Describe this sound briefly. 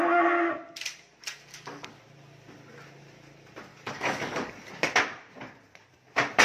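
A cow mooing.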